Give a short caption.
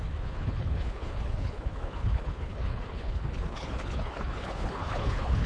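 Wind buffeting the microphone in uneven gusts, over water washing against the boulders of a rock wall.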